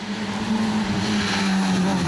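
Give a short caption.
Small rally car's engine running hard at high revs.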